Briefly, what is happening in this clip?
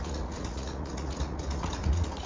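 Small battery-powered robotic fish toys swimming in a plastic basin of water: a steady motor hum with rapid ticking from their flapping tails.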